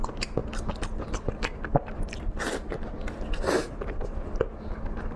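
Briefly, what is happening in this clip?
Close-miked eating of sauce-glazed braised meat: wet biting and chewing with sharp mouth smacks at irregular intervals, some much louder than others.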